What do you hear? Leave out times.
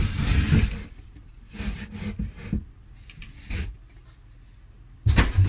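Wooden beehive parts and a cardboard shipping box being handled: cardboard rustling and scraping in uneven spells.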